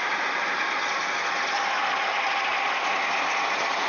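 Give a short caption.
Steam locomotive Clun Castle, a GWR Castle-class 4-6-0, approaching with its train, its running noise and rail clatter getting steadily louder.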